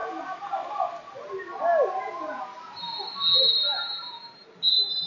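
Raised voices of coaches and spectators shouting in a large gym, then a whistle blown twice: a steady, high blast of about a second, three seconds in, and a shorter one near the end.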